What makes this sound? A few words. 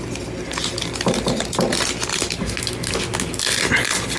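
card pack wrapper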